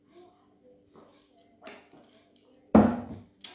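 A man drinking a thick green drink from a plastic shaker bottle, with a few soft gulps. About two and a half seconds in comes a sharp knock as the bottle is set down on a wooden table.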